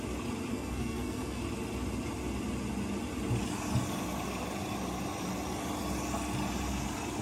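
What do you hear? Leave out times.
Whirlpool front-loading washing machine filling with water: a steady rush of water into the drum at the fill stage, before the main wash starts.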